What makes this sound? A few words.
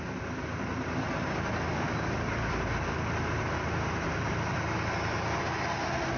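truck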